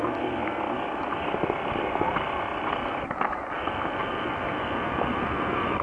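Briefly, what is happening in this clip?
Steady outdoor seaside background noise of wind and distant sea.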